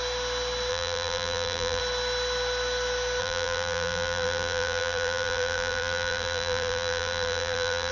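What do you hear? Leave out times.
Makita trim router on a Carve King 2 CNC machine running with a steady whine as its V-bit carves lines into MDF. The carve is going slowly in multiple passes because the bit settings were entered wrong.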